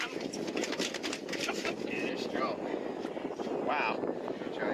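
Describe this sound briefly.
Several people talking indistinctly over a steady background noise.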